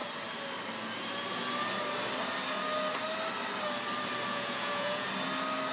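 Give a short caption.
Dyson Big Ball Animal cylinder vacuum cleaner running with a steady motor whine.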